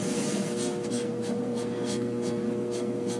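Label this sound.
weighing scale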